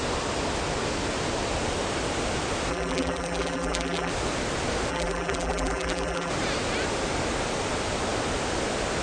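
Mae Ya Waterfall and the rapids below it in full flow, a loud, steady rush of falling and tumbling water.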